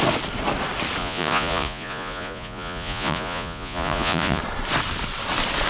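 Dry marsh reeds rustling and crackling as they brush against the kayak blind and the camera, in irregular crackles with a sharper knock about three and a half seconds in.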